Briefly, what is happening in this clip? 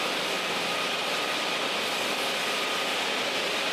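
Machinery running steadily at a fire scene, a constant mechanical rush with a high, steady whine over it.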